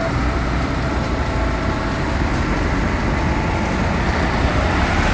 Soundscapes > Urban
Bus leaving 21
Where: Hervanta keskus What: Sound of a bus leaving bus stop Where: At a bus stop in the evening in a calm weather Method: Iphone 15 pro max voice recorder Purpose: Binary classification of sounds in an audio clip
bus, bus-stop, traffic